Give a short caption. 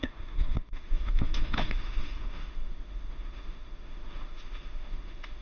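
River water running over rocks.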